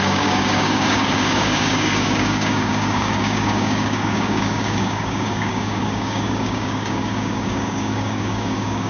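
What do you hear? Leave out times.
Tractor engine running steadily, heard from inside the cab. A tractor-pulled forage harvester chopping corn runs nearby and fades gradually as it moves away.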